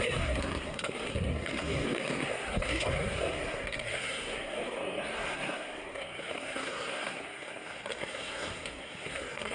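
Ice hockey skates scraping and carving across the ice close up, with occasional sharp clicks from sticks and puck.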